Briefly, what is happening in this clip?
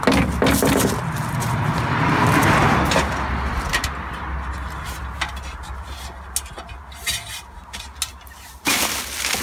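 Plastic rubbish bags being handled and pushed down in an overfull wheelie bin, with irregular crinkling and crackling.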